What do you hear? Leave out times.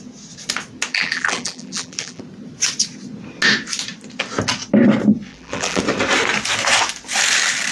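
Hands handling journal pages covered in cellophane and clear plastic film: crinkling and rustling of the film and paper in several bursts, with light taps and clicks in between.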